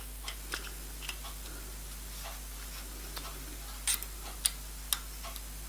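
Scattered light metallic clicks and taps of small steel parts being handled on a cast-iron drill press table, about seven of them at uneven intervals over a steady low hum.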